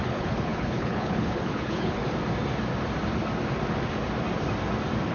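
Steady outdoor street noise: a continuous rumble and hiss with no distinct events, like traffic and wind heard on a phone microphone.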